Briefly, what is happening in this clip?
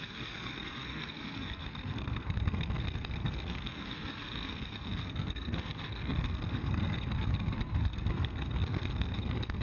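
Loud, steady wind roar buffeting a helmet-mounted camera's microphone during a skydiving freefall, starting from the aircraft's open door at exit.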